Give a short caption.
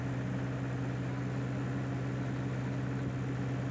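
Menta Giromix silage unloader-mixer wagon at work, its rotor cutting into the silage face and throwing chopped silage into the wagon: a loud, steady machine drone with a strong low hum.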